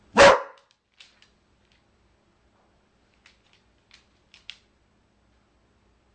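A corgi gives a single loud bark. Afterwards come a few faint ticks, likely its claws on the hardwood floor as it steps about.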